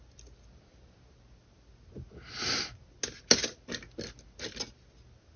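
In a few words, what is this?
metal tools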